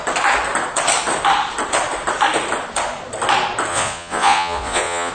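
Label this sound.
table tennis ball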